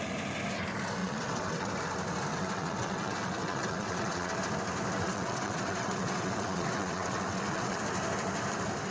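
Sonalika tractor's diesel engine running steadily under load while its front-mounted reaper cuts through standing wheat.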